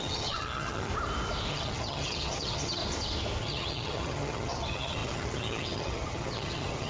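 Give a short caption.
Songbirds chirping and trilling in the woods, faint short high notes repeated throughout.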